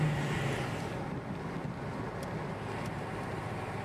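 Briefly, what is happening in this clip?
Opel Cascada driving at speed, heard from inside the cabin: engine running with steady tyre and wind noise.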